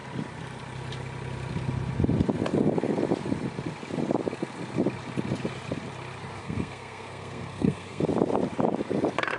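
Stone roller worked back and forth on a stone grinding slab (ammi kal), crushing wet masala paste: a run of rough scraping strokes.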